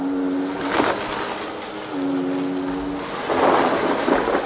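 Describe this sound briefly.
Upright vacuum cleaner running with a steady high whine, pushed back and forth over a rug.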